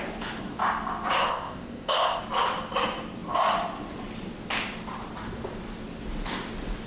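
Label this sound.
room tone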